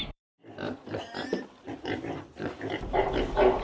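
Chicks peeping briefly at the very start, then after a short break a piglet grunting in a run of short, irregular sounds that grow louder toward the end.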